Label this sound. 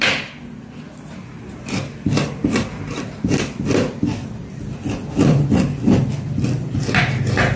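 coconut scraper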